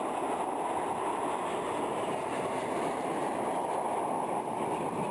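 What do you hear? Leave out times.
Snowbirds' CT-114 Tutor jets flying over in formation.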